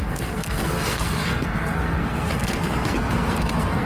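Handling noise as a grass carp is lifted off the ground: irregular knocks, slaps and rustles over a low steady rumble.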